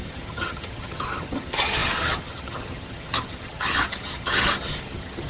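Pen drawing on a paper notepad: a few faint scratching strokes of the tip across the paper, the longest about two seconds in.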